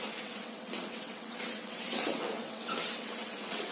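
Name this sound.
handling noise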